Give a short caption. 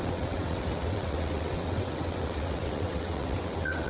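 Forest ambience: a steady low background noise, with small birds giving thin, high-pitched chirps over and over throughout.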